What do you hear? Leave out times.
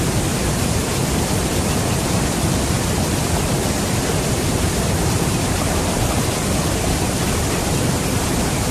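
Steady rushing of a tall waterfall, an even wash of water noise that never changes.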